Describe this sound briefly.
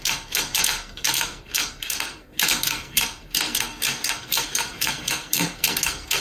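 Dean and Bean plastic circular sock knitting machine being hand-cranked slowly: its needles click rapidly and evenly as the cam ring turns.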